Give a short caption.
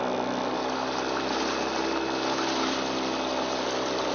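Water rushing and splashing along the hull of a kayak moving at speed, with a faint steady hum underneath.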